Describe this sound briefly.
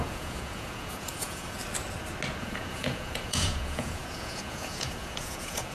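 An Olympus OM-10 35mm film SLR being loaded with film: scattered sharp clicks and handling noises from the camera back, film cartridge and film leader.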